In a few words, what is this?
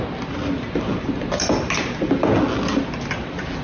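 food processor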